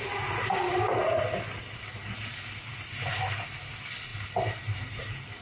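Sliced onions sizzling in hot oil in a nonstick wok as they are fried toward browning, while a wooden spatula stirs and scrapes them. A few knocks and scrapes of the spatula against the pan, the sharpest about a second in.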